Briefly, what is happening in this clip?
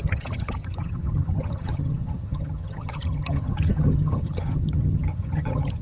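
Wind rumbling on the microphone while a canoe is paddled across open water, with small splashes and drips from the paddle.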